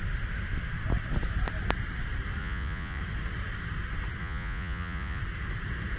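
Open-air ambience at the water's edge: a faint steady hiss with a few short, high, falling bird chirps now and then, and two or three light clicks about a half to one and a half seconds in.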